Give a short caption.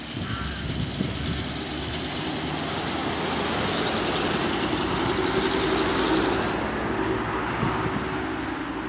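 A passing vehicle.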